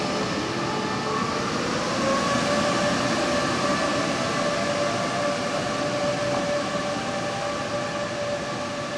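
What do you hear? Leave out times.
Taiwan Railways E1000 electric push-pull express accelerating away: a steady electric traction whine over the rumble of wheels on rail.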